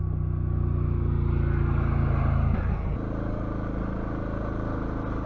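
Motorcycle engine running steadily at low road speed, heard from the bike's own mount, with a haze of tyre and gravel noise. The engine note shifts slightly about two and a half seconds in.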